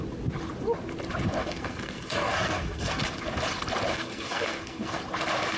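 Splashing and sloshing in shallow muddy floodwater from legs wading through it and a cast net being dragged through it. The splashes come thicker and louder about two seconds in.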